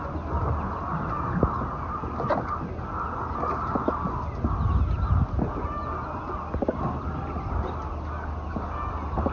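A large flock of chickens clucking and calling together: a dense, steady chatter of many overlapping birds, with single sharper calls standing out now and then.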